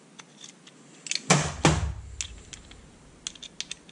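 Metal hand tools clacking: two sharp knocks about one and a half seconds in as open-end spanners work a tightly done-up nut on a moped fuel tap, with lighter clicks around them.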